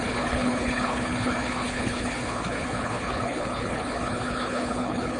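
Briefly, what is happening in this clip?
Diesel engines of hydraulic excavators running steadily under work, the nearest a JCB excavator mounted on a pontoon barge, with an even, unchanging engine hum.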